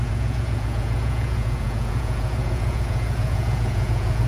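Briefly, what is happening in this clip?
Blueprint 302 crate V8 with headers into dual exhaust idling steadily.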